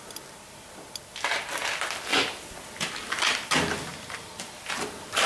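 Irregular scuffs and scrapes close to the microphone, several a second, starting about one and a half seconds in after a quiet start with a few faint ticks.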